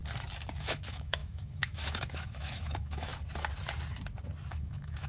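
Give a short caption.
Origami paper being creased and shaped by hand, rustling and crackling in irregular crisp clicks and crinkles over a steady low hum.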